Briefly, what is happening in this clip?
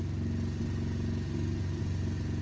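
Single-cylinder engine of a Honda Titan 150 bored out to 190cc, running with the throttle blipped in short, sharp bursts.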